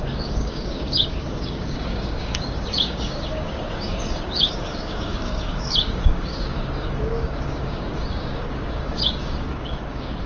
Ambiencia de Freixe de Espada a Cinta. Mapa Sonoro do Rio Douro. Freixe de Espada a Cinta soundscape. Douro River Soundmap
Freixo de Espada À Cinta, Portugal